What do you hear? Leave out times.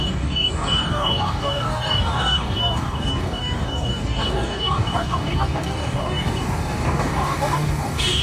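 Busy street traffic: motor scooters and cars pass.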